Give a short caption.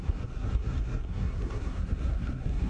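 2009 Kawasaki Ninja 650R's parallel-twin engine heard from on board while riding, its revs rising and falling.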